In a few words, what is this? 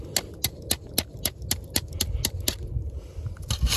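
clicks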